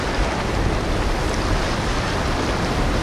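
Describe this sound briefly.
Steady wind noise on the microphone over the wash of water and passing boat engines, with no distinct events standing out.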